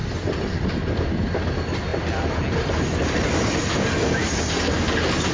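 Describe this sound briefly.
Tank cars of a freight oil train rolling past close by: a steady rumble of steel wheels on rail, with scattered clicks and now and then a faint high wheel squeal.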